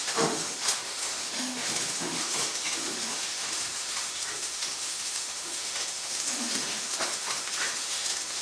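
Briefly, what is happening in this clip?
Steak pan-searing in a skillet, a steady sizzle.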